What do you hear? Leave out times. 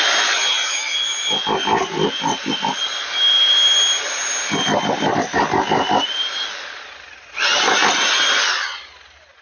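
Progen 9515-HG 6 kg, 1250 W electric demolition hammer with a point chisel, running and pounding into a lump of stone and breaking it apart, with a motor whine over rapid blows.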